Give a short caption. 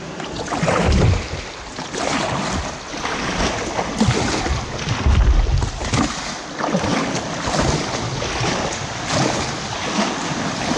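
Water rushing and splashing around a moving kayak on a fast, shallow stretch of river, in irregular splashes over a steady wash. Low gusts of wind buffet the microphone several times.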